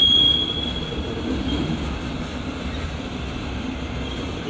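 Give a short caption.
Double-deck regional electric train rolling slowly past, its wheels squealing in high drawn-out tones that come and go and change pitch, over the steady rumble of the wheels on the rails.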